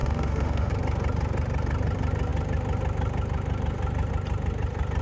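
Tractor's diesel engine running steadily while it drives through deep pond water.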